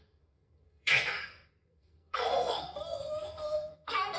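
A baby laughing out loud: one short burst about a second in, then a longer run of high, squealing laughter from about two seconds on.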